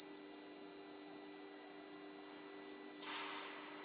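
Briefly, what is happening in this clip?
Induction hardening and quenching line for knife plates running. It gives a steady high-pitched whine from the induction coils and power supply, over a lower steady hum.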